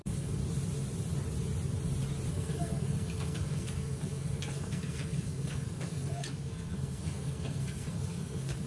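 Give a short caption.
Hokkien mee noodles sizzling in a large wok while a long metal spatula scrapes and clacks against the wok again and again, over a steady low hum.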